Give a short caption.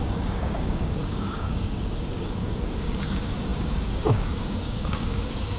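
Outdoor ambience: a faint steady insect buzz over a low, even rumble.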